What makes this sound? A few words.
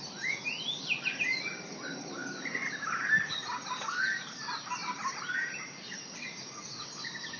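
bird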